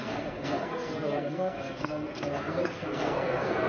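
Café hubbub: overlapping conversation from many people around the room, with a few light sharp clinks about halfway through.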